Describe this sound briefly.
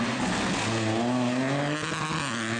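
Opel Corsa Rally4 rally car's turbocharged three-cylinder engine at full throttle, revving up and dropping again and again with quick gear changes as the car passes. Several separate passes follow one another.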